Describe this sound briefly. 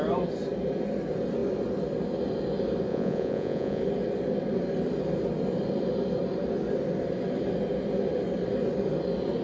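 A forge running with a constant, loud rushing noise while the blades are brought up to heat for hardening.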